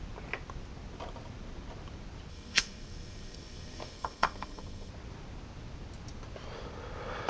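A few separate computer mouse clicks over a steady background hiss, the sharpest about two and four seconds in, with a brief steady tone near the end.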